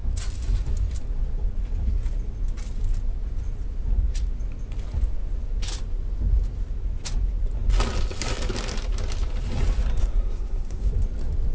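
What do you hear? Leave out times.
Plastic bag of shredded mozzarella crinkling in repeated bouts as it is opened, squeezed and shaken out, with quieter gaps in between.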